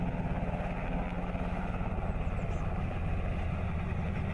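Sikorsky HH-60 Pave Hawk helicopter flying low and close: fast, even rotor-blade chop over the steady run of its turbine engines.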